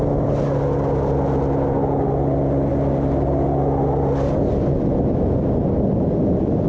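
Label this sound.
paramotor engine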